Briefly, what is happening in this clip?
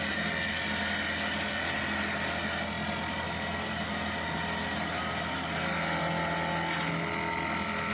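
Double-axis, four-knife wood lathe running, its knives cutting a turning wooden spindle: a steady machine hum under a dense cutting noise.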